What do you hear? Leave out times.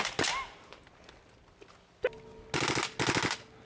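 Airsoft rifles firing in rapid bursts of sharp clicks.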